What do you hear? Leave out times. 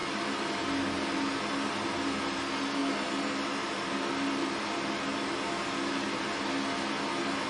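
Fiber laser engraving machine at work on a metal slide: a rapid, crackling buzz.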